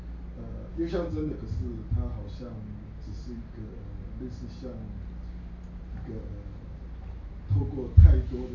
Nanhai Gallery - Young artists forum
Young artists forum, With curator and art critic and teacher Talk, Sony Pcm d50+ Soundman OKM II
台北市 (Taipei City), 中華民國, 21 July 2013, 17:29